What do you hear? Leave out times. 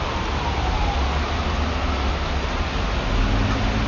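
Steady heavy rain with thunder.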